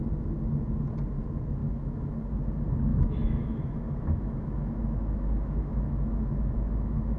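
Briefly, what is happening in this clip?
Car driving at a steady pace, its engine and road noise a steady low rumble heard from inside the cabin.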